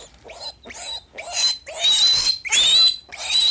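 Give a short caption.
Piglet crying out while held for castration.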